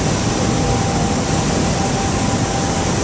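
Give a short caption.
Steady rush of water flowing along a log flume ride's channel.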